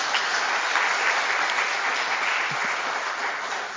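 Audience applauding, steady, then dying away near the end.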